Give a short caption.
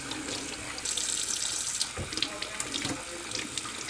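Kitchen faucet running into a stainless-steel sink, the stream splashing over hands as they rub and rinse salted raw fish fillets, with small wet splats throughout.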